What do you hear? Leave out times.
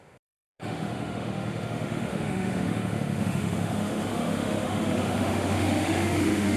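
Road traffic passing close by: cars, motorcycles and trucks going by.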